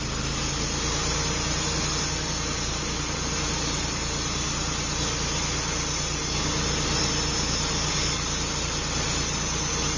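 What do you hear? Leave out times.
Wood-Mizer resaw's gas engine running steadily under load while its band blade cuts poplar boards into lapboard siding, with a constant hiss of sawing over the engine.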